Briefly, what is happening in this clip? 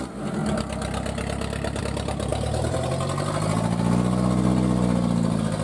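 Old 4x4 dump truck's engine revving up and down as the truck pulls along a muddy track.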